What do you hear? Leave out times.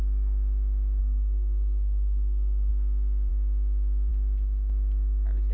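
Loud, steady electrical mains hum with a buzzy ladder of overtones.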